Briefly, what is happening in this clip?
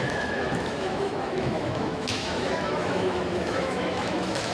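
Indistinct murmur of many voices in a large hall, with a few scattered thumps and taps at irregular times.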